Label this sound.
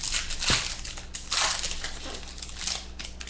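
card pack wrapper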